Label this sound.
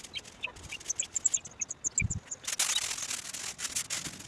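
camera handling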